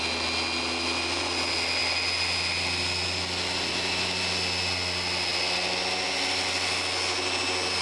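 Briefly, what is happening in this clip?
Festool Rotex sander in its gear-driven Rotex mode, sanding black walnut with 40-grit paper.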